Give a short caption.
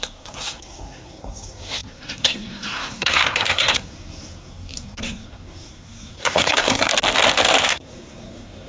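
Kitchen handling sounds from making a cream-filled sponge cake roll: three loud bursts of crackly scraping and rustling.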